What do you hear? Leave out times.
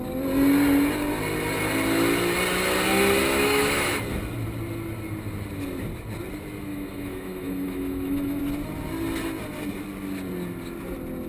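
Turbocharged Nissan Skyline GT-R R34 race car engine heard from inside the cabin, running hard on track: its pitch climbs several times as it runs up through the revs and drops away as the driver backs off.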